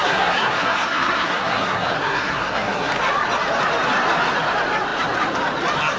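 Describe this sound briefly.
A large audience laughing at a punchline. The laughter breaks out all at once and carries on steadily without a break.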